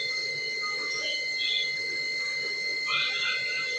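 Whole cumin seeds, bay leaves and cinnamon sizzling faintly in hot oil in a kadai, with scattered small crackles.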